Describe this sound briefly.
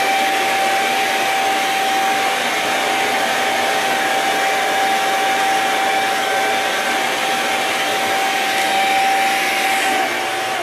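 Handheld hair dryer running on its low setting, blowing air with a steady whine.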